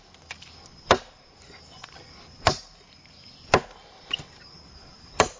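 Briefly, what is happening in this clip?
Hatchet blade chopping into a wooden log in sharp separate knocks.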